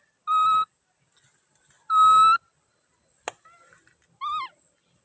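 Baby macaque giving coo calls: two clear, level calls about a second and a half apart, then a shorter call that rises and falls. A single sharp click comes between the second and third calls.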